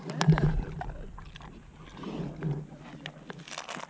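A pig grunting low and snuffling close by, with scattered clicks and a brief low bump about half a second in.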